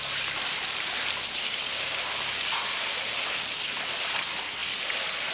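Thick, slightly viscous copper sulphate foot-bath solution pouring in a steady stream from a tipped 200-litre plastic drum and splashing into a shallow foot-bath tray.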